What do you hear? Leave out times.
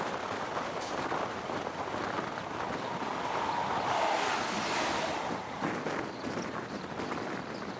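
Wind rushing over the microphone at an open window of a High Speed Train running at speed.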